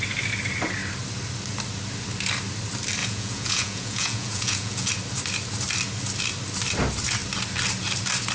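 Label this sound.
spice grinder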